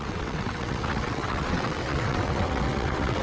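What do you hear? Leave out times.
Wind rushing over the microphone with the Bajaj Dominar 250's single-cylinder engine underneath while riding, getting gradually louder.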